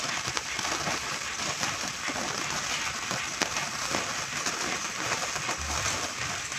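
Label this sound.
burning fuse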